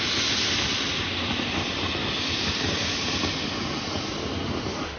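Shay geared steam locomotive venting steam with a loud, steady hissing rush that drops away about five seconds in.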